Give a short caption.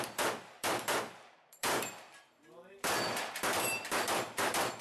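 Handgun fired rapidly at steel falling plates.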